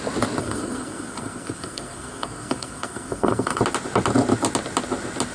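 Small craft-knife blade shaving slivers off a wooden twig. It is faint at first, then a quick run of small clicks and scrapes begins about halfway through.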